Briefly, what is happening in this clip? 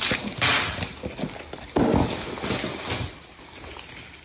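Things being set down and handled on a granite countertop: three knocks with rustling between them.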